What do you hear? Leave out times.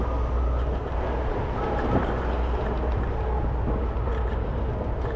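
Segway Ninebot Max electric scooter rolling along a city sidewalk: a steady low rumble of tyres on concrete, under general street noise.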